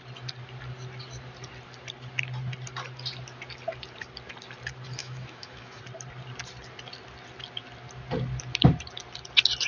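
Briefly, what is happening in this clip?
Three cats chewing chicken adobo and liver close to the microphone: a steady run of soft, wet clicks and smacks.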